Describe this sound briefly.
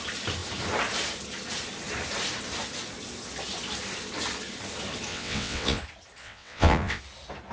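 Handheld shower sprayer running steadily, spraying water onto a dog and into a bathtub.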